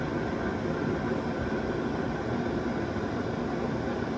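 Homemade jet engine, made from a butane canister combustion chamber and a tailpipe and fed by an air blower, running steadily with a constant rushing noise of burning fuel and air and a faint steady whine.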